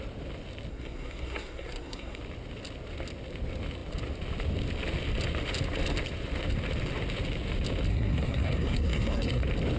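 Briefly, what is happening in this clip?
Mountain bike rolling fast down a dirt singletrack: tyres on loose dirt, small rattles and clicks from the bike over bumps, and wind rumbling on the camera microphone.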